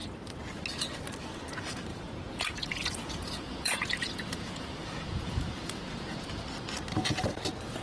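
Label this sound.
pouring liquid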